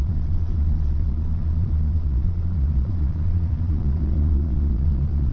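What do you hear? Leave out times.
Ford Mustang GT's V8 engine and exhaust running at a steady cruise, a low drone with road noise, heard from the dashboard.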